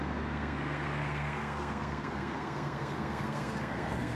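Steady city road-traffic noise: a continuous even rush of passing vehicles with a low hum underneath.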